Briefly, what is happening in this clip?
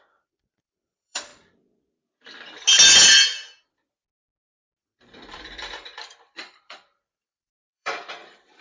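Scattered light metallic clicks and clinks as the raised riding mower is lowered.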